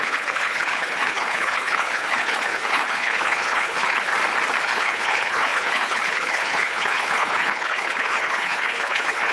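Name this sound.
applause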